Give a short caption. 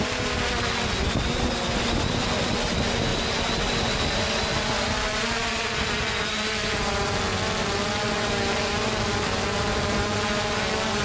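3DR Solo quadcopter's electric motors and propellers humming steadily, their several tones drifting up and down in pitch as the drone holds and adjusts its flight, with wind noise on the onboard camera's microphone.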